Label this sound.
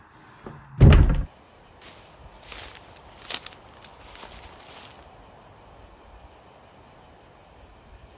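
thud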